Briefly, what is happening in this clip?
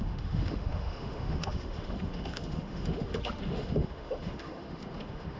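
River water running and splashing around wading legs, with scattered small clicks and taps.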